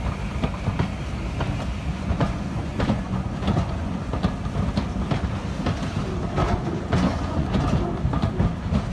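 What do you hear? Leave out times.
Passenger coaches of a departing steam train rolling past at low speed. Their wheels click over the rail joints in a clickety-clack over a steady rumble.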